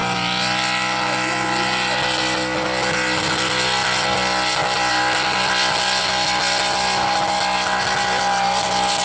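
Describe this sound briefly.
Modified pulling tractor's engine running flat out at steady high revs, loud, while the tractor drags the weight-transfer sled down the dirt track.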